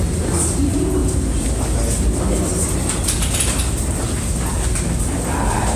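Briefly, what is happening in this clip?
Steady low rumble inside a rock tunnel in Hoover Dam, with a tour group's voices murmuring and their footsteps.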